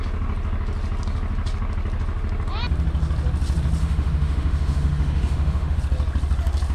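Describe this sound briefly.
Outdoor ambience.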